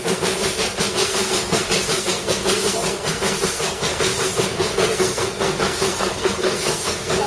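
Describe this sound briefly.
Narrow-gauge steam locomotive of the Darjeeling Himalayan Railway running.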